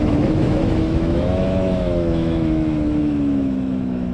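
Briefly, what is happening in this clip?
Single-cylinder KTM Duke 200 motorcycle engine running under throttle, its pitch mostly level.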